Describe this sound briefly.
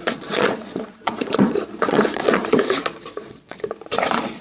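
Small cardboard box of table tennis balls being handled and opened by hand: irregular scraping, tapping and rustling of the cardboard as the flap is worked open.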